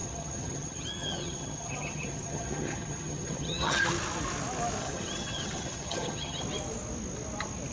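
Birds calling in the background: a short arched whistle repeated several times, with faint chirps between. About four seconds in, a brief swish as a spinning rod is cast.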